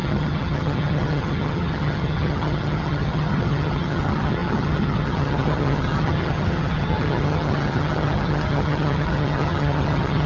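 Cabin sound of a 2007 Nissan Diesel Space Runner RP city bus's diesel engine and running gear as it pulls away from a traffic light and gathers speed, the engine growing louder as it gets under way.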